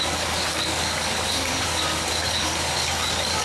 Caballo Cocha - Caballo cocha -Loreto -Perú lluvia y naturaleza
Naturaleza cerca a rio con grillos y llovizna
7 November 2012, ~21:00